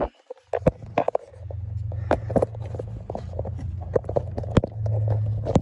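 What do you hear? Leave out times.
Scraping, rustling and clicking as hands fish a car's oxygen-sensor wire through the engine bay.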